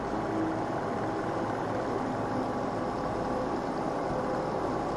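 Gujiya deep-frying in hot ghee: steady sizzling and bubbling of the ghee around the pastries in a nonstick pan.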